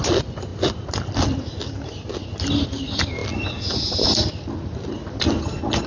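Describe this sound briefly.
Close-up chewing of fried potato, with sharp mouth clicks and smacks coming at irregular intervals. A few are louder than the rest.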